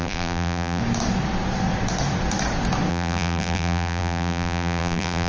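Irregular clicking of computer keys and mouse buttons, about ten scattered clicks with several in quick pairs, over a faint steady electrical hum.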